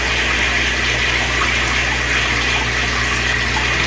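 Steady rush of running water as a Python gravel vacuum, driven by the running sink tap, draws water out of an aquarium, with a low steady hum underneath.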